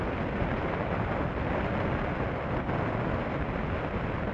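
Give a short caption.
Steady wind rush and road noise on a motorcycle's camera microphone while cruising at highway speed: a dense, unbroken rumble.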